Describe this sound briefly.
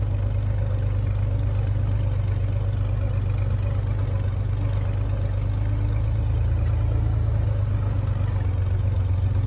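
1944 Willys jeep's four-cylinder flathead engine running as the jeep drives up a dirt trail.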